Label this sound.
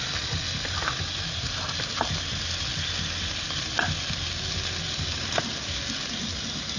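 knife chopping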